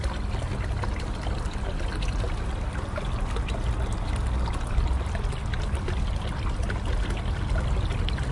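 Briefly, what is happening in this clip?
Steady running water, a continuous trickling splash that stays at an even level.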